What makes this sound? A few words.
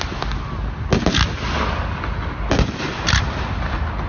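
fireworks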